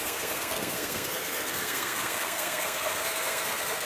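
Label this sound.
car engine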